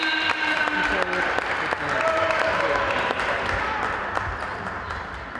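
Spectators clapping and cheering with shouted voices in a large sports hall, fading over the last couple of seconds.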